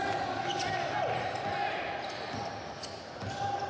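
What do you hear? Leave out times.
Basketball game on a hardwood gym floor: a ball dribbling and bouncing, sneakers squeaking in short bursts, and players' indistinct shouts, all in a large gym hall.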